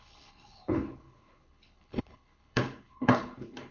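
Handling knocks from a power sander's plastic handle and metal suction tube on a wooden table: one sharp knock about a second in, then three more close together near the end.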